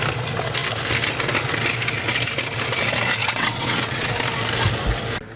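A motor vehicle engine idling, with a steady low hum under a loud crackling rattle, cutting off suddenly near the end.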